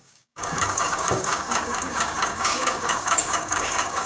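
A small machine running with a fast, even clatter, starting about half a second in.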